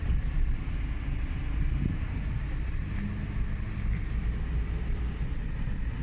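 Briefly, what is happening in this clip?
In-cabin driving noise of a Suzuki Every Wagon: a steady low rumble from its R06A turbocharged 660 cc three-cylinder engine at light cruise, around 1,600 to 2,300 rpm, mixed with road noise.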